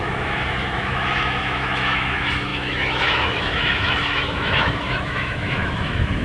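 Xicoy X-45 model jet turbine in a Freewing T-45 RC jet flying past in the air: a steady distant jet hiss.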